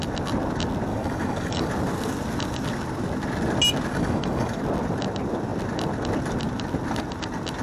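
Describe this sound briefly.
Steady vehicle engine and road noise.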